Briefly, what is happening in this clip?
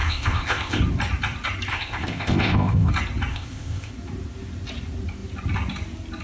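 Light scraping and scattered clicks as a cat drags a doormat across a tiled floor and through the gap of a sliding glass door.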